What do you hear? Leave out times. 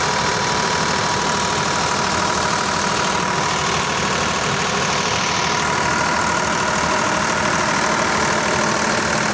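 25 kVA Kirloskar Koel Green diesel generator set running at a steady speed, with an even, unchanging engine drone.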